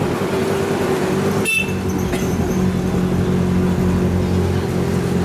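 Vehicle engine running with a steady hum over street noise, heard from a vehicle moving slowly along the street. A brief click comes about one and a half seconds in.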